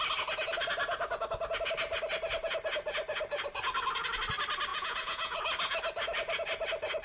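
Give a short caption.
Kookaburra's laughing call: a long run of rapid cackling notes that rise and fall in pitch.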